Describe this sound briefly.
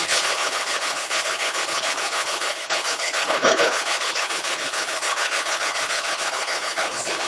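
Ghost box (spirit box) sweeping through radio stations, played through a Bluetooth speaker.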